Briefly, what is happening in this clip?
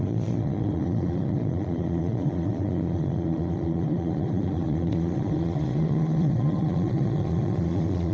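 Diesel railcar heard from inside the cabin: its engine runs with a steady low hum as the train moves slowly alongside a station platform.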